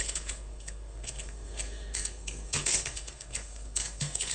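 Computer keyboard typing: irregular keystrokes as text is entered into a form field.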